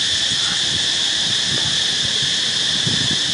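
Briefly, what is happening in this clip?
Steady, shrill chorus of insects droning without a break, with a few soft low knocks and rustles now and then.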